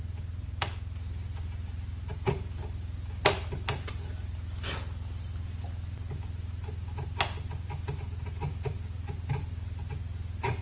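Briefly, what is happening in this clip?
Scattered sharp clicks, taps and a brief scrape of hand-tool work on a wooden rifle stock: wood being pared from the trigger-guard inlet.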